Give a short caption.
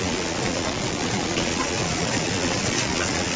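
Steady rushing of running water.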